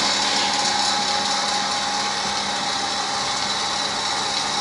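Oil-lubricated vacuum pump of a portable milking machine running steadily after being switched on: a steady hum with a high whine over a hiss.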